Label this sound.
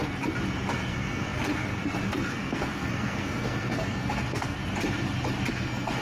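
train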